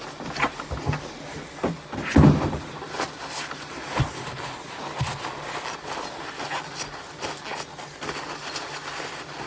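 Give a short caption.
Pistol parts being handled on a padded bench mat, with scattered small metal clicks and taps and stretches of shop-towel rustling.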